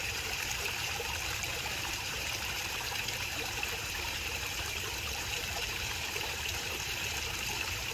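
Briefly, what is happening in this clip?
Small garden waterfall spilling over a rock ledge into a shallow pond: a steady trickle and splash of falling water.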